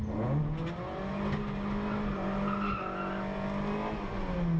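Turbocharged Ford Escort engine pulling hard at high revs under full-throttle acceleration on a drag-strip run, heard from inside the cabin. The pitch climbs in the first second, holds high, and drops near the end as a gear is changed.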